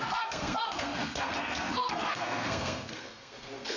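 Kicks and punches smacking into handheld striking pads in a quick series over the first two or three seconds, with short sharp shouts between the strikes.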